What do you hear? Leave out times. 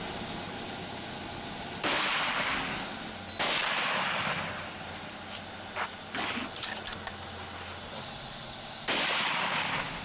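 Three rifle shots from a scoped hunting rifle fired at a target.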